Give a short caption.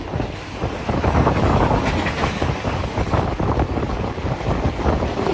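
Wind buffeting a microphone held out of a moving passenger train's window, over the rumble and clatter of the carriage running on the rails.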